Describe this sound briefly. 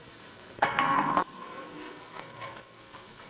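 A budgie's beak tapping and rattling a perforated plastic toy ball.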